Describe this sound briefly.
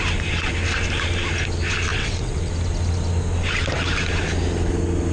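Spinning reel being cranked by hand in bursts, a rough whirring with fine clicks, over a steady low hum.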